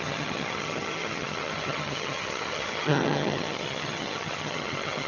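Steady in-flight cabin noise of a light sport aircraft in level cruise: the Rotax four-cylinder engine and propeller with airflow, an even rush with no changes in power. About two and a half seconds in there is a short burst of noise from the radio, a squelch break.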